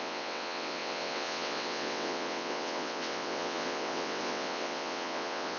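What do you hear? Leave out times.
Hankyu Kobe Line electric train pulling out of the platform and running past: a steady rush of wheels and motors that builds.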